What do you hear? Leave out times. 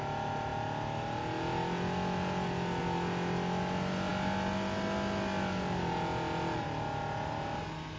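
2021 Nissan Rogue Sport's 2.0-litre four-cylinder engine under hard driving, revs climbing and falling as it is pushed.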